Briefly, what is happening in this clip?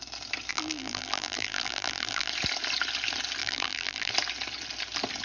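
Breaded chicken drumsticks deep-frying in a pot of hot oil.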